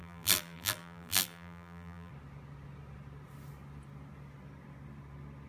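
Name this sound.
door interlock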